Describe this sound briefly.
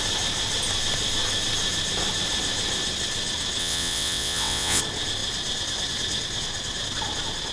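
A steady chorus of insects.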